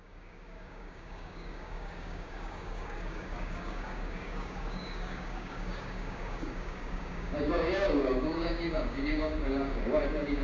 Zhongli City - Bus Terminus
in the Bus station hall, Sony PCM D50 + Soundman OKM II